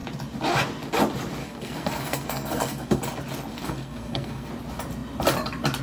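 Rustling and rubbing of things being handled, with a few short sharp clicks and knocks.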